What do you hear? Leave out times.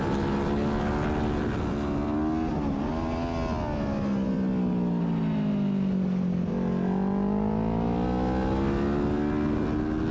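Onboard sound of a twin-cylinder race motorcycle engine at racing speed, with wind rush. The revs stay high for most of the stretch.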